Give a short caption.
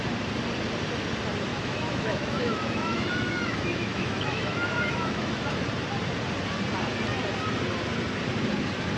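Steady rushing noise of wind on an action camera's microphone and road traffic during a motorbike ride.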